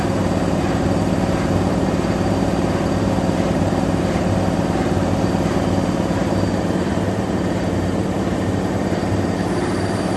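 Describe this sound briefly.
Two front-loading washing machines, a Miele W1 and an AEG, running a wash cycle side by side: a steady motor hum as the drums turn the wet load.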